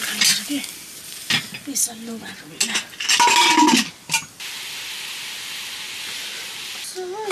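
Food sizzling in a hot pan while a metal spoon stirs and scrapes against it, with one loud scrape a little past three seconds in, followed by a steady sizzle.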